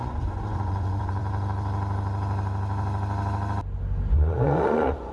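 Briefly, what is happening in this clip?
Maserati Levante Trofeo's Ferrari-built 3.8-litre twin-turbo V8 running through its quad exhaust, with a couple of light blips.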